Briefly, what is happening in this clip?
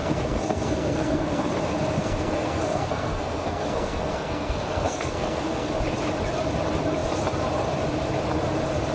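Metre-gauge train running steadily, heard from inside a carriage, with the rolling rumble and clatter of the wheels and a steady drone.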